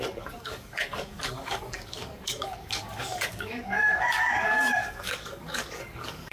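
Close-up eating sounds of fried chicken being chewed, with scattered sharp lip-smacking clicks. A rooster crows in the background for about a second, about four seconds in.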